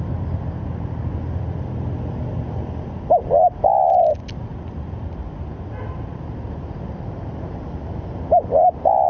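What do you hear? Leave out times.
Spotted dove cooing in repeated short two-part coos: a few spaced calls, a pause.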